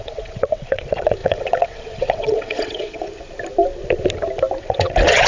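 Underwater sound picked up by the camera: air bubbles gurgling, with many small ticks and clicks over a muffled, wavering hum. A brief louder rush comes near the end.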